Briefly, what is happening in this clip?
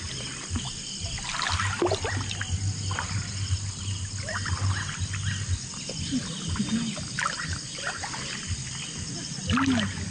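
Water splashing and swishing in irregular bursts as someone wades through weedy, waist-deep water.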